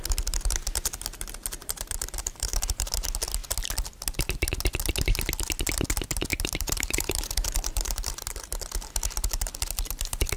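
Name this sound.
computer keyboard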